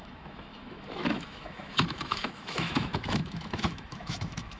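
Irregular knocks, taps and rattles as a landing net and a large sheepshead are handled on a plastic kayak deck. The knocks come thickest from about two seconds in.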